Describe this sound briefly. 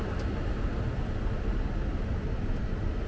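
Steady flight-deck noise of a Boeing 747 in flight on approach: a constant rush of air with a low rumble underneath, unbroken and even in level.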